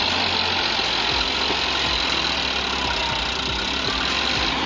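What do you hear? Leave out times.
Sonalika DI 745-III tractor's diesel engine running under load, straining to pull a trolley heaped with sand out of soft sand. The engine note shifts up and down several times.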